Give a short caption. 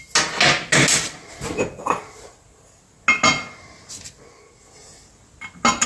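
Small metal parts and a hand tool clinking and clattering against an alloy wheel and a steel workbench as a centre-cap adapter plate is fitted and screwed in, in three short bursts of clicks and knocks.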